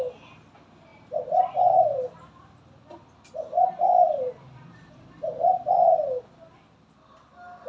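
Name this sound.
spotted dove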